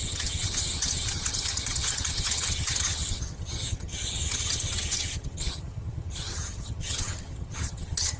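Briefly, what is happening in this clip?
Aerosol spray-paint can hissing, first in short bursts.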